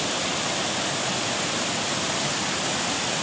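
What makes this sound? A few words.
waterfall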